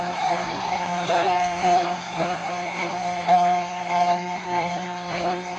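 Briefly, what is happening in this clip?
Hand-held immersion blender running steadily, its stainless steel blade down in a jar of tahini, water, lemon juice and salt, whipping it into a creamy tahini sauce.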